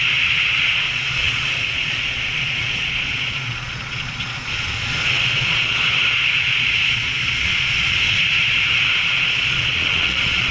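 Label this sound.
skis on snow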